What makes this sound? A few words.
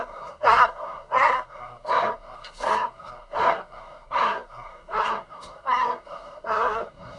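breathing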